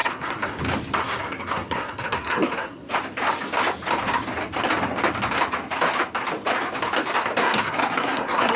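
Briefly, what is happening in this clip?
Heavy rain in a summer thunderstorm, building from scattered drops into a dense downpour, with many close drop hits tapping on a nearby surface.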